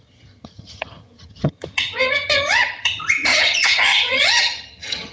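Rose-ringed parakeet giving a quick run of loud, squawky calls that slide up and down in pitch, starting about one and a half seconds in after a sharp click.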